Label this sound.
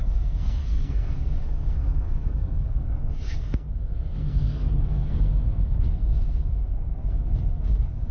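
car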